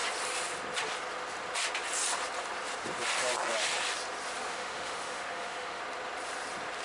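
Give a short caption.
Rubbing and scraping of a truck's spare wheel being worked by hand into the semi-trailer's underslung spare-wheel carrier.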